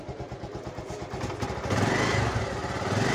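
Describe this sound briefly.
Motorcycle engine running steadily.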